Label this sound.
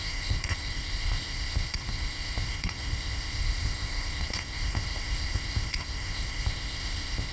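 mouse click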